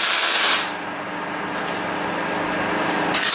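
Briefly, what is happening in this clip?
Arc welding on a steel tube.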